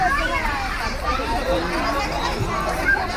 Heping Park, 虹口區 - soundwalk
Walking to and from the crowd, Many sound play area facilities, Train rides, Binaural recording, Zoom H6+ Soundman OKM II
Hongkou, Shanghai, China, 23 November 2013, 11:00